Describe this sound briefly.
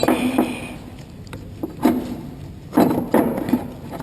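Hand tools clicking and clanking against metal as a bolt on the water pump is worked in a tight engine bay.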